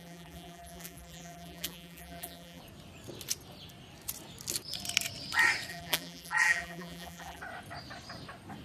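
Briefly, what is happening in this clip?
Hard-boiled eggs being peeled by hand over a bowl of water.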